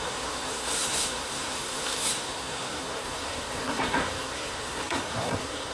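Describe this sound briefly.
A run of sharp knocks and clacks from the hard parts of a pop-up camper being handled while it is packed up for folding.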